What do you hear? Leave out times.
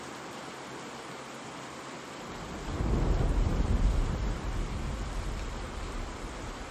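Steady heavy rain with thunder.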